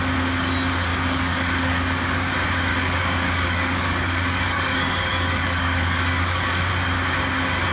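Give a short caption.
Crane truck engine running steadily.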